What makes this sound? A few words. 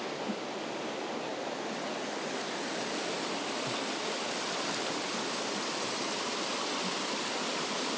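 stream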